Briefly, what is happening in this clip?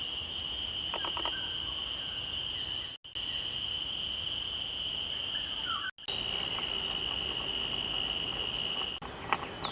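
Outdoor nature ambience cut together from several clips: a steady, high-pitched insect chorus that stops and restarts at each cut.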